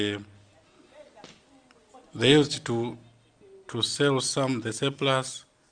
Antony Ncube translates and summerizes what Ottilia said...
Binga, Zimbabwe